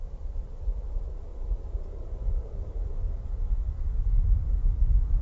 Belvederis, Lithuania, in the rain pipe
recorder placed in the long rainpipe at the wall of abandoned Belvederis mansion